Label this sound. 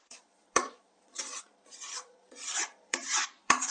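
utensil scraping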